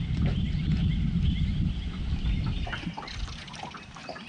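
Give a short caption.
Wind rumbling on the microphone, with small waves lapping and ticking against the boat's hull and birds chirping in the background.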